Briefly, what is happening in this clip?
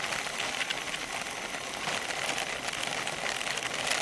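Bicycle rolling fast down a loose gravel road: a continuous dense rattle and crackle of tyres on gravel and the bike shaking, picked up through a camera mounted on the bike.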